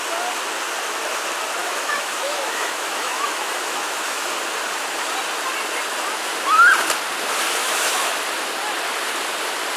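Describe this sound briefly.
Steady rush of water pouring down a smooth granite slope into a pool.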